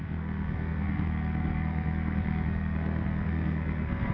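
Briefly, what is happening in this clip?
Valach VM120 B2-4T, a four-stroke twin-cylinder model aircraft engine with a single muffler, running steadily on the ground.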